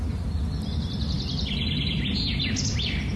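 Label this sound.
birds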